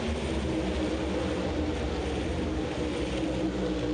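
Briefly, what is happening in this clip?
A tightly bunched pack of NASCAR Cup stock cars passing, their pushrod V8 engines blending into one loud, sustained roar of many overlapping tones.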